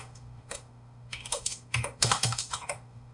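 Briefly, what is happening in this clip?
Typing on a computer keyboard.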